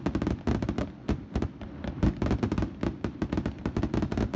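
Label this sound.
fireworks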